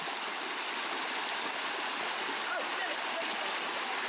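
Shallow rocky stream running: a steady rush of flowing water.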